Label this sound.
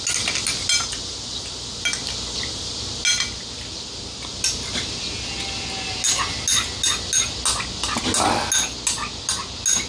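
chopsticks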